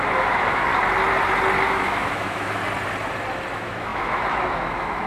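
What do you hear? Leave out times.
Steady drone of vehicle engines running, mixed with the chatter of an outdoor crowd.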